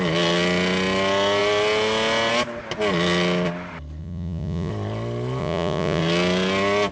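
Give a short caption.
Car engine and modified exhaust, fitted with a cut-out valve, under brisk acceleration through the gears.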